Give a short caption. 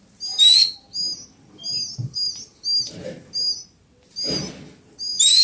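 Portuguese harlequin canary chicks begging to be fed.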